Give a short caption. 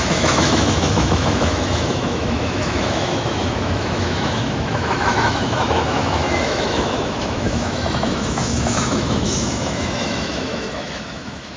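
Double-stack intermodal freight train's container cars rolling past close by.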